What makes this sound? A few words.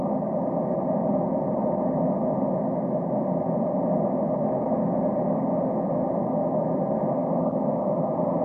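aircraft engine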